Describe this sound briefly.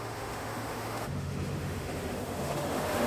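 Mountain bike tyres rolling over a dirt trail, growing louder as the bike comes close.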